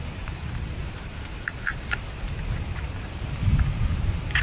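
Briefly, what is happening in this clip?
Night insects chirring without pause, a steady high whine over a fast pulsing trill. A few sharp clicks and taps come in short clusters as eggs are cracked with a knife into a split bamboo tube.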